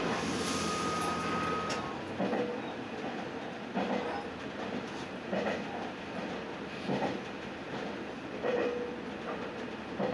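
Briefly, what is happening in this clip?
Diesel railcar running on the line: a steady engine drone with a slowly rising gear whine as it gathers speed.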